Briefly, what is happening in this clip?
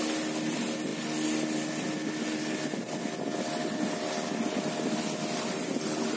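Small motorboat's engine running steadily under way, with wind buffeting the microphone and water rushing past the hull.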